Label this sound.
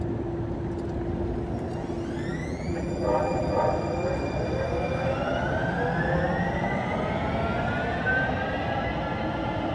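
light-rail train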